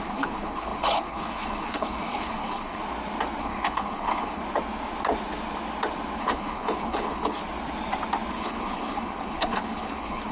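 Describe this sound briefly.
Scattered light clicks and taps of a Phillips screwdriver on screw heads and hard plastic dashboard trim as the stereo's retaining screws are undone.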